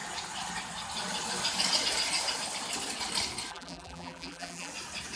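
American Flyer S-gauge toy train running on its track: a steady motor and gear whir with rapid wheel clicks over the rail joints. It grows quieter about three seconds in as the train moves away.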